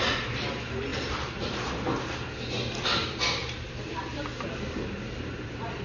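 Restaurant room noise: a steady low hum with faint background voices and a few brief clatters.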